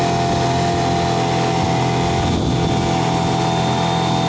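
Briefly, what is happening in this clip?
Mariner 15 hp outboard motor running steadily at cruising throttle, driving the boat along, over the rush of the wake.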